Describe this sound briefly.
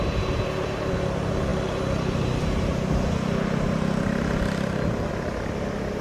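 Boeing 767 freighter's twin turbofan engines running at low taxi power: a steady jet whine with a thin high tone over a low rumble.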